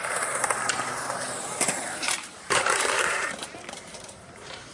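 Skateboard wheels rolling on concrete, with a few sharp clacks of the board. About two and a half seconds in, a louder rolling rush starts suddenly and dies away after about a second.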